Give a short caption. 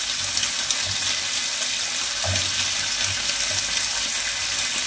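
Sliced mushrooms frying in hot oil in a wok with shallots and garlic: a steady sizzle.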